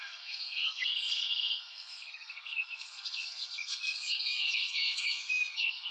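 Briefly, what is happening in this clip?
A dense chorus of many songbirds chirping and twittering at once: short high calls overlapping without a break.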